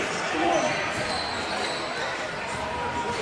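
Live basketball game sound in an indoor hall: a ball being dribbled on the hardwood court over a low, steady murmur of crowd and players' voices.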